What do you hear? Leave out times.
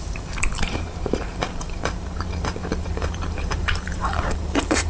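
Close-miked chewing and biting of a home-cooked meal of rice and stewed eggplant, potato and beef, with crisp irregular crunches from pickles between wetter mouth sounds.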